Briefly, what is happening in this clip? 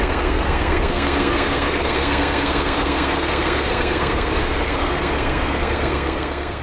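Portable band sawmill running, its engine and blade sounding together as it cuts a timber.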